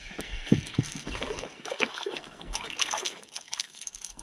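A hooked perch thrashing and splashing at the water's surface as it is reeled in to the boat on light spinning tackle: irregular small splashes and water noise.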